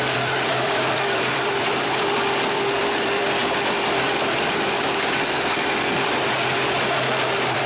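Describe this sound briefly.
Heavy diesel machinery at work, a stump shredder being loaded by an excavator, running at a steady level with a constant low engine hum.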